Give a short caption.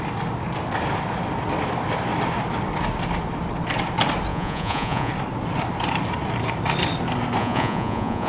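Steady mechanical rumble and hum with a few faint clicks.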